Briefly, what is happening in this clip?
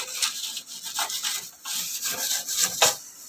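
Steel wool scrubber scraping back and forth over a greasy gas stove coated in foaming kitchen cleaner, in a quick run of irregular scratchy strokes.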